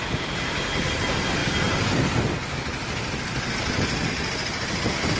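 Street traffic noise: motor vehicle engines running, a steady low rumble.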